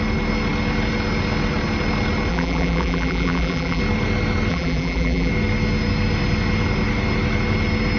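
Steady engine drone with a constant high whine, as heard aboard a helicopter filming from overhead; it cuts off suddenly near the end.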